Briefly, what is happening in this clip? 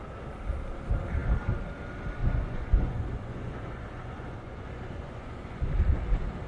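Yamaha XTZ 125 single-cylinder four-stroke motorcycle engine running under way.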